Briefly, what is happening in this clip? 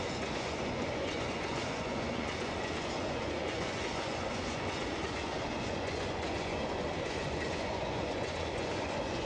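A freight train of tank wagons passing close by. A red DB 'Ludmilla' diesel locomotive draws nearer.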